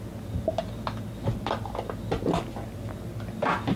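Trading cards and their small cardboard box being handled on a table: a scatter of light taps and card clicks, then one louder knock near the end as the stack is put down.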